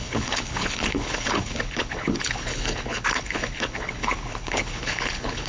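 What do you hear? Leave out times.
Cooked king crab being eaten close to the microphone: the leg shell crackling and snipping under kitchen scissors, meat tearing out of the shell, and chewing, in a run of crisp clicks and crunches.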